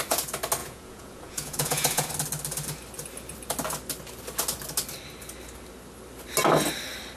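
Typing on a laptop keyboard: faint runs of quick key clicks in several short bursts with pauses between, then one louder knock about six and a half seconds in.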